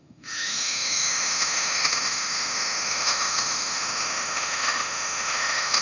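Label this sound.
fabric shaver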